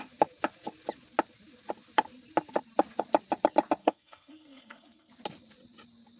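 Kitchen knife slicing a fresh bamboo shoot into thin strips: a run of sharp knocks that come faster, then stop about four seconds in. A faint low drawn-out sound follows.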